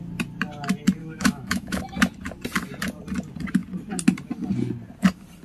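Irregular light clicks and taps, about three to four a second, as fingers handle red wires and push one into a socket terminal on a plastic switch board.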